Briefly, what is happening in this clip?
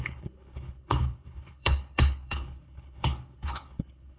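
A metal spoon knocking and scraping in a glass bowl, many sharp clinks, as lemon and orange zest is crushed with sugar.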